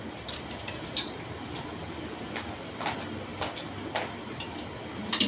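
Clothes hangers clicking and clacking against a metal clothing rack as garments are slid along the rail and lifted off: scattered sharp clicks, with a quick cluster near the end.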